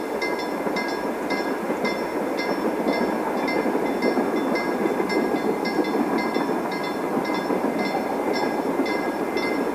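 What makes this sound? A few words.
steam locomotive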